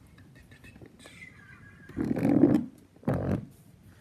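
Mostly quiet room tone with a man's soft voice saying "so" about two seconds in, followed by a second short spoken or breathy sound.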